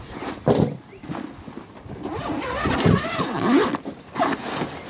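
Zipper and fabric of a padded soft gun case rasping and rustling as it is handled, with a sharp knock about half a second in.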